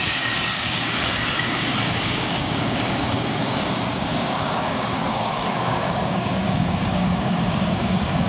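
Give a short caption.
Boeing 727's three Pratt & Whitney JT8D jet engines running as it lines up and starts its takeoff roll.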